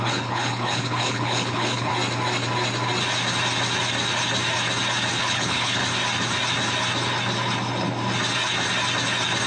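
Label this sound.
drill press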